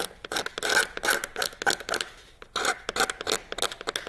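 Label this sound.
razor blade scraping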